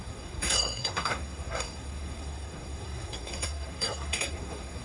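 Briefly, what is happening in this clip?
Light metal-on-metal clicks and clinks as the greased needle bearing and clutch drum are worked onto the crankshaft of a Stihl 029 chainsaw.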